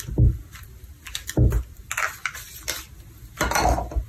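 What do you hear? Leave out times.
Light handling sounds of paper crafting.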